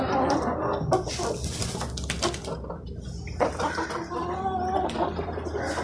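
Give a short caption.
Several desi aseel chickens, hens and roosters, clucking and calling on and off, with a few short sharp clicks between the calls.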